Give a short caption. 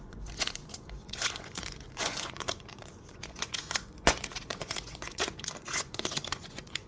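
Foil wrapper of a Panini Prizm basketball trading-card pack crinkled and torn open by gloved hands.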